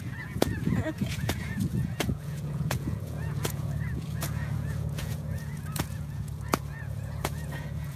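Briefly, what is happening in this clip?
Small hand hoe scraping and raking wet clay soil.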